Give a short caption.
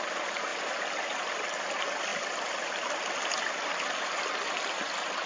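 Water of a partly frozen river running, a steady rushing hiss, broken by two brief dropouts.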